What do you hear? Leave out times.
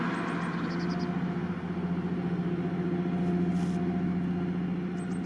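Diesel engine of a Vredo VT3306 slurry applicator running steadily under load as it pulls a 20500Z tank trailer and injector across the field.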